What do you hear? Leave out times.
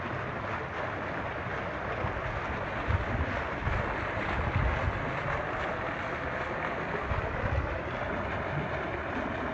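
Water jets of a two-tier garden fountain splashing steadily into its pools.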